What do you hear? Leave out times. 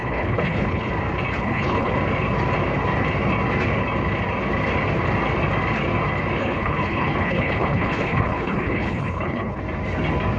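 Ferry's bow mooring winch and deck machinery running: a steady mechanical rumble and clatter.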